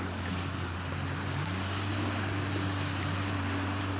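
Motorboat engine running steadily: a low drone whose pitch wavers up and down a little.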